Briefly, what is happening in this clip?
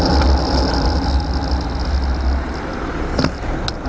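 Wind rumbling on a handlebar-mounted bicycle camera's microphone while riding, mixed with tyre and road noise and passing car traffic.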